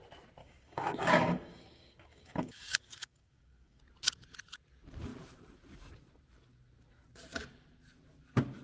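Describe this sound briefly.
Cordless drill-driver running in short bursts.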